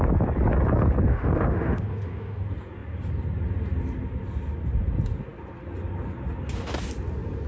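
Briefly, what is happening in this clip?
Wind buffeting the microphone outdoors.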